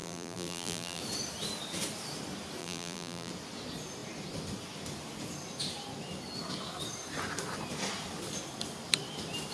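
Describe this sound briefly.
Outdoor ambience with small birds chirping now and then in short, high notes over a steady background hiss.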